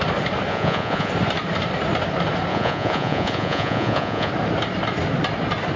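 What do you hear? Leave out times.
A heritage passenger train's coaches rolling past, wheels clicking steadily over the rail joints.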